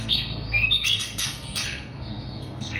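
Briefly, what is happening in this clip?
Red-whiskered bulbul singing: short, chirpy, warbling phrases, one after another with brief gaps between them.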